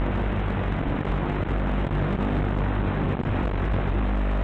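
Electric motor and propeller of a small FPV flying wing running, heard with rushing wind noise through the onboard camera. About four seconds in, as the wing comes down in the leaves, the rough noise gives way to a steady, even hum.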